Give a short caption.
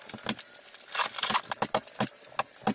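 Thick copper wire being stripped by hand: irregular clusters of small clicks and scraping as a tool works along the red plastic insulation and peels it away.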